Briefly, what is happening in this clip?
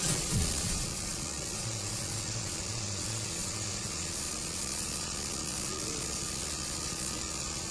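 Machinery running with a steady hum and hiss.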